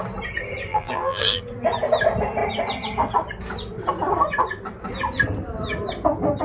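Chickens clucking: many short, repeated calls, with a few sharp clicks among them.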